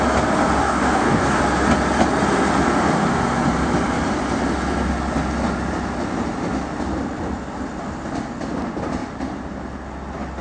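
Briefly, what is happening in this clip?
TransPennine Express Class 185 diesel multiple unit passing.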